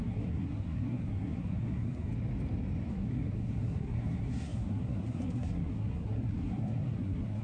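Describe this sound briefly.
Steady low rumble of engine and airflow noise heard inside the cabin of an Airbus A320-232 on its descent, with its IAE V2500 engines. The noise holds even throughout.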